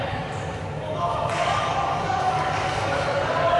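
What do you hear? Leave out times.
Players' voices calling out in a large, echoing sports hall, with rubber dodgeballs bouncing on the wooden floor as they are set out.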